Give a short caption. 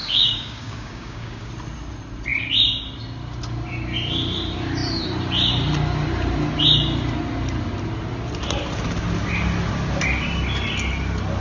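Oriental magpie-robin singing: a string of short, clear whistled notes, many sliding sharply down in pitch, repeated over and over with short gaps, over a low steady background rumble.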